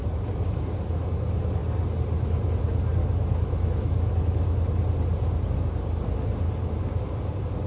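Steady low rumble of a vehicle driving along a road at speed, heard from on board.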